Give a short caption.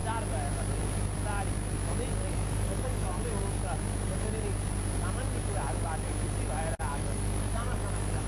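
A man talking at an even pace over a loud, steady low hum and a faint high-pitched whine.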